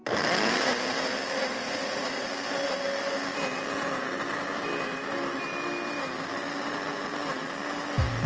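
Electric countertop blender switching on a moment in and running steadily, puréeing soaked chestnuts with water into a thick cream.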